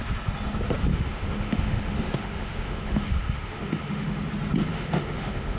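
Footsteps on stone steps and dirt, a scatter of irregular sharp scuffs and taps, the sharpest about four and a half seconds in, over a steady low rumble of city traffic.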